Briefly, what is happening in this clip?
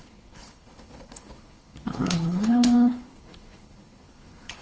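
Small light clicks and taps as skirting-board pieces are handled and pressed into place in a miniature dollhouse room.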